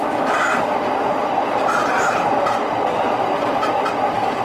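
JR E231-series electric train running, heard from inside the car: a steady rolling noise with scattered clicks of the wheels over rail joints.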